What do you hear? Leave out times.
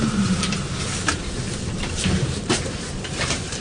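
VGF S-Wagen tram standing still.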